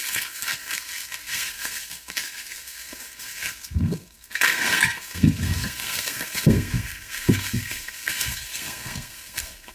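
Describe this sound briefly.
Plastic bubble wrap being handled and pulled off parts: irregular crinkling and rustling that comes and goes, with a few sharp clicks and knocks in between.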